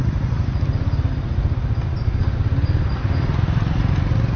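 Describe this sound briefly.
Motorbike being ridden on the road, a steady low engine and road rumble.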